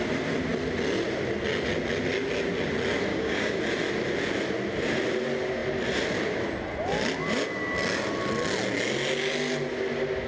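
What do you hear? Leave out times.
Grave Digger monster truck's supercharged V8 revving hard through a freestyle run, heard across an arena over crowd noise.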